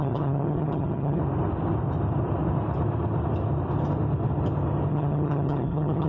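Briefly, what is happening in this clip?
Engine and road noise heard from inside a vehicle's cab while driving.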